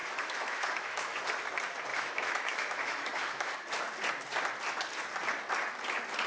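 Audience applauding: a room full of people clapping steadily.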